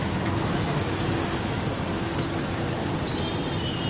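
Street traffic ambience, a steady background hum of road noise, with a quick run of about nine high chirps over the first second and a half.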